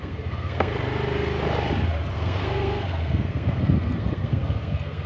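Motorcycle engine running, rising over the first second and then holding steady.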